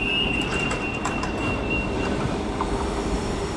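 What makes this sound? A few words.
train wheels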